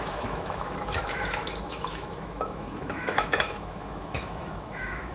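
Cooked mutton and its broth poured from a pressure cooker pot into a metal pan of curry: a soft pour and dripping liquid, with several light taps of metal pots.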